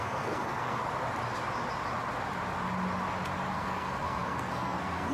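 Steady traffic noise in a covered parking garage: an even hiss with a low, level engine hum, as of vehicles running nearby.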